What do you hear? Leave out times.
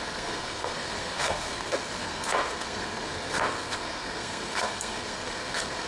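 Kitchen knife slicing carrots into sticks on a plastic cutting board: about a dozen irregular, sharp taps as the blade goes through and strikes the board.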